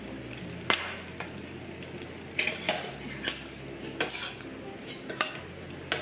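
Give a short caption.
Cutlery clinking and scraping against a plate as rice is mixed and eaten: irregular, scattered clinks.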